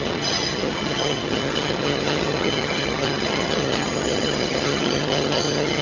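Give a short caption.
New York City subway trains running through the station with a steady loud rumble.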